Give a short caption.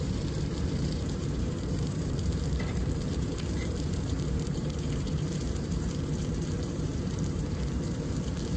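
Pork belly and collard greens sizzling on a hot cast iron griddle, a steady frying hiss over a constant low hum.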